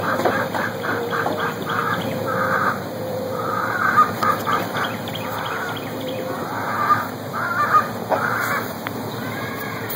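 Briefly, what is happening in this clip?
Chickens calling faintly.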